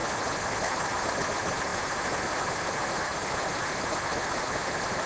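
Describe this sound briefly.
Small mountain stream cascading over rocks: a steady rushing hiss of water.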